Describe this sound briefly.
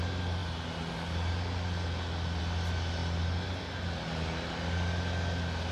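Room tone recorded on a film set.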